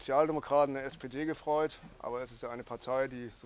Michael Kühl, Mitglied der VVN-BdA, spielt Bella Ciao